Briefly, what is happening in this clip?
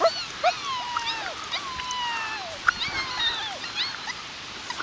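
Five-week-old White Swiss Shepherd puppies whimpering and yipping.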